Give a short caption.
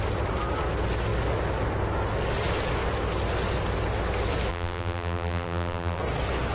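Steady low rumble and water wash from a passing general cargo ship, with some wind noise on the microphone.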